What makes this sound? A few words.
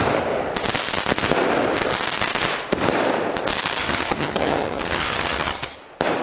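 fireworks battery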